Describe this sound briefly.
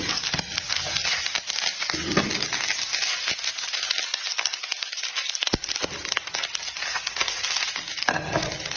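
Popcorn in a frying pan crackling and rustling as the popped corn is stirred with a spatula: a dense run of small crackles throughout.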